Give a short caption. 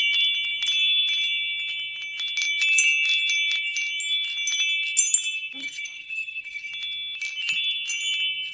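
Wind chimes ringing continuously: a cluster of several high tones struck over and over in irregular flurries.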